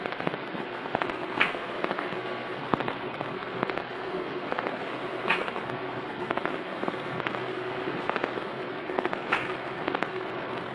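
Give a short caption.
Loud, steady crackle and hiss of an old, worn film soundtrack over a low hum.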